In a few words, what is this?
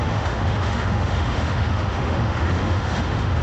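truck engine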